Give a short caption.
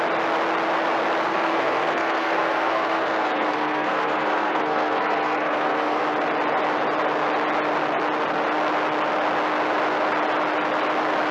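The electric motor and propeller of a Flyzone Switch RC plane run steadily in flight, heard from an onboard camera under loud wind rush.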